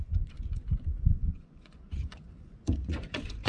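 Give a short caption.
Clicks, light rattles and a few louder knocks from handling a crappie, hook and line by hand in a small fishing boat, with wind rumbling on the microphone.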